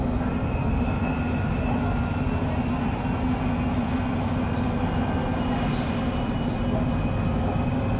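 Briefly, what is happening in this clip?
Inside a London Underground Metropolitan line S8 stock carriage running at speed: a steady rumble of wheels on rail with a constant low hum and faint steady motor whine.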